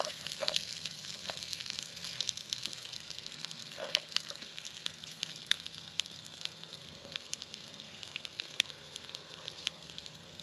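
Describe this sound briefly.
Bacon and egg frying in a skillet over a campfire: a steady high sizzle with frequent small crackling pops throughout.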